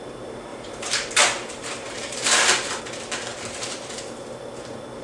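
Thin plastic wrapper crinkling as an individually wrapped cheese slice is peeled out of it: two main rustling bursts, about a second and two and a half seconds in, with smaller rustles between.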